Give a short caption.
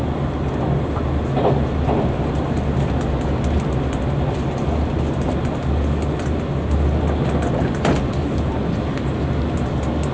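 Steady low rumble of a train running, heard from inside the carriage, with a few faint clicks from the wheels and rails.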